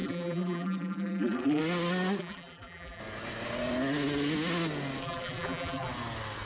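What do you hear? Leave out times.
125cc motocross bike engine heard from on board, its pitch climbing and falling again and again as the throttle is worked around the track.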